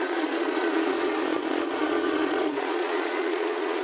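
Table-mounted jigsaw running steadily with a strong even hum while its blade cuts a circle in an MDF board turned on a pivot pin. A lower rumble from the cut drops away about three seconds in.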